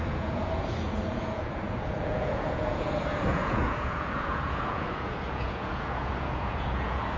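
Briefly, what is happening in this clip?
Continuous road traffic noise from a multi-lane highway: a steady low rumble of passing cars and trucks that swells and eases slightly.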